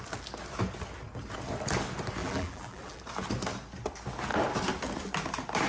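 Cardboard and plastic toy-box packaging being ripped out by hand: irregular crackling and rustling, with a few sharp knocks as pieces come loose.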